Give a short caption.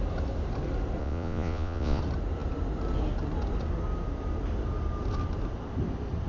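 New York City subway train running at speed, heard from inside the car: a steady low rumble of wheels on rail, with a few brief high squeals.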